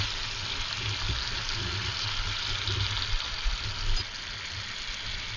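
Rainbow trout fillets frying in butter in a pan on a camp stove: a steady, soft sizzle with a low rumble underneath.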